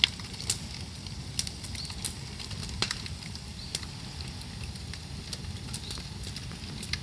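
Bonfire of moso bamboo crackling, with irregular sharp pops, a handful of them much louder than the rest, over a steady low rush.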